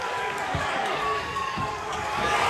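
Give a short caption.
Basketball bouncing on a hardwood gym floor amid crowd chatter and shouts in a large gym.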